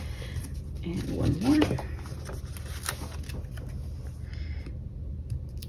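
A brief murmured voice sound about one and a half seconds in, over light rustling and small clicks of paper stickers and washi tape being handled on a planner page.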